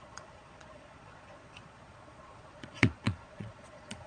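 Light clicks of a drone camera gimbal's small plastic and metal parts being handled, then a few louder clicks and dull knocks about three seconds in as the gimbal assembly is set down on a cutting mat.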